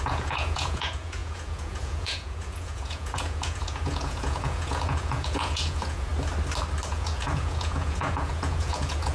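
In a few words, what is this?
stirring stick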